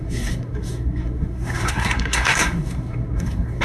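Felt-tip marker drawing on chart paper: a run of short scratchy strokes, the loudest about two and a half seconds in and another just before the end.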